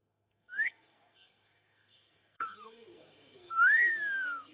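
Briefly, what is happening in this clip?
Alexandrine parakeet whistling.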